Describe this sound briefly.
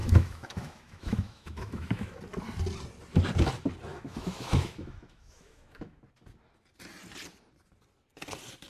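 Cardboard wheel box being cut and torn open.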